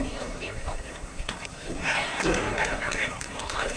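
A sharp crack of a baseball bat hitting a pitched ball about one and a half seconds in, followed about a second later by spectators shouting. A single knock sounds at the very start.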